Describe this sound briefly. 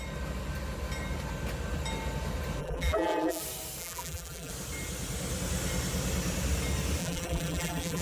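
Two short blasts of a Nathan K5LA five-chime horn on a CSX CW40-9 diesel locomotive.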